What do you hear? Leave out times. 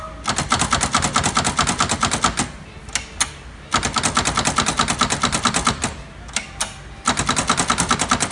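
Sears Achiever (Brother JP7) typewriter carriage spacing along in quick, even runs of clicks, five runs in all. Each run moves the carriage about ten spaces, with a single click between runs as each tab stop is set every ten spaces.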